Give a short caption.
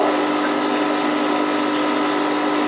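Aquarium filter running: a steady hum with a constant wash of bubbling, moving water, and scattered tiny pops and ticks.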